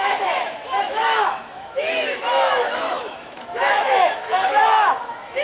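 Crowd of marchers chanting a slogan in unison in Hebrew, 'Justice! Compassion! Veganism!' (tzedek, chemla, tivonut), the phrase repeated about three times.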